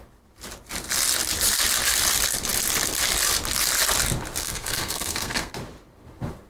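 Foil wrapper of a Bowman baseball card pack being torn open and crinkled by hand: a dense crackle for about five seconds, with a few short rustles near the end as the cards come out.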